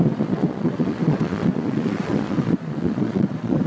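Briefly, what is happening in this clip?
Wind buffeting the microphone of a camera in a moving car, an uneven fluttering rumble over the car's road noise.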